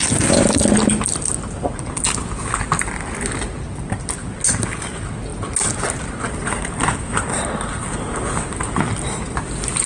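A person chewing and biting food close to the microphone: soft mouth sounds with scattered small crunches and clicks, a few sharper ones about half a second in and around four and a half to five and a half seconds in.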